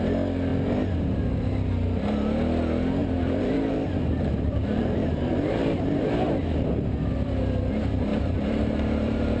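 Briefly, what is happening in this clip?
Can-Am Renegade ATV engine running under way on a dirt trail, its pitch rising and falling over and over as the throttle is opened and eased.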